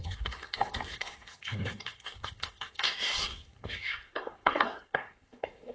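Metal spoon beating a raw egg mixture in a stainless steel pot: rapid clinking and scraping against the pot for about three and a half seconds, then a few separate taps.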